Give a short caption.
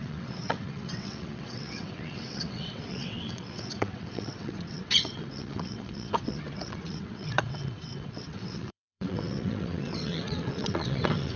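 Hands pressing and rolling dough on a steel tray, with scattered soft taps and clicks.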